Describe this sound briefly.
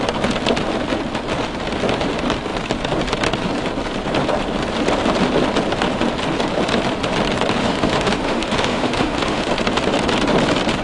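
Steady rain on a window pane: an even hiss with many small drops tapping on the glass, holding steady throughout.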